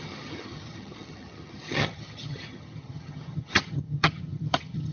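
A wooden pole being hammered into the ground: about five sharp wooden knocks, roughly two a second, near the end, after a brief scrape about one and a half seconds in.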